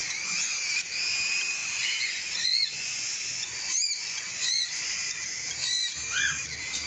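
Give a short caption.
A cage full of cockatiels calling all at once.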